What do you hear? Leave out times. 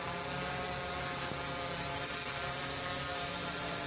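F450 quadcopter's motors and propellers whirring steadily as it hovers overhead, their pitch wavering as the motor speeds adjust.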